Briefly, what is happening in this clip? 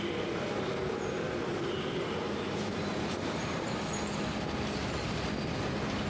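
Steady hum and noise of a subway train standing at an underground metro platform, with a few faint clicks.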